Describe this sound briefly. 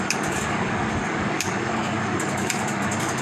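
A few sharp clicks of a spring-loaded desoldering pump sucking melted solder off the flyback transformer's pins on a CRT TV board. Under them runs a steady background hum and hiss.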